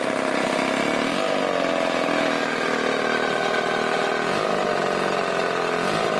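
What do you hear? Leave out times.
1949 Lombard chainsaw's Homelite-built two-stroke engine running on its first start after a full overhaul, with no bar or chain fitted. It runs steadily, and the throttle is blipped up and back down several times.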